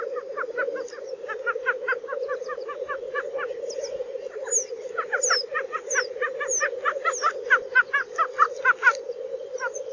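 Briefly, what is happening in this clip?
Bird chorus: a steady low cooing hum under runs of rapid short call notes.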